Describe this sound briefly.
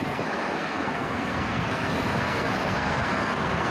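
Street traffic: cars passing by.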